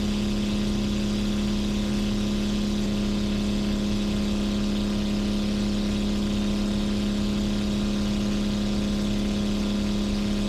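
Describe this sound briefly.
Titan T-51 Mustang's Suzuki V6 engine with short stack exhausts running steadily in cruise flight, a constant drone.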